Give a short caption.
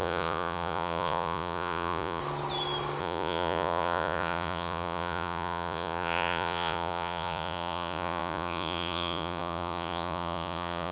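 Distant helicopter flying over on an aerial spraying run, giving a steady droning hum that swells and fades as it passes.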